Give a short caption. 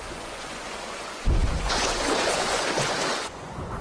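Shallow rocky stream running steadily.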